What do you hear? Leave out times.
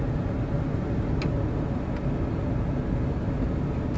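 Ford 300 inline-six engine running steadily, heard from inside the cab as a low rumble, with a few faint clicks.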